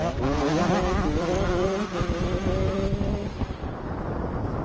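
85cc two-stroke motocross bike engine revving hard under the rider, its pitch wavering and climbing, then held high before falling away about three and a half seconds in. A heavy wind rumble on the onboard microphone runs underneath.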